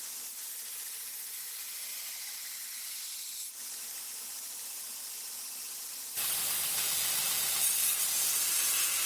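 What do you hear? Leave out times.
Belt grinder grinding a steel bowie knife blade: a steady hissing rasp of the abrasive belt against the steel, broken into several edited stretches.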